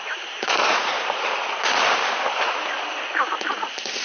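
A 36-shot 200g consumer fireworks cake firing: two loud sharp shots about a second and one and a half seconds in, each trailing off over about a second, then several smaller sharp cracks near the end.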